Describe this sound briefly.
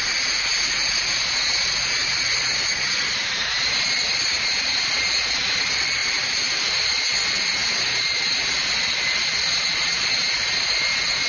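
Lama V3 electric radio-controlled helicopter in flight.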